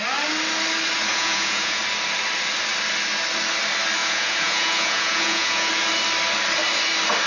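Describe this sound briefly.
AEG HX6-30STM cordless handheld vacuum cleaner: a few clicks.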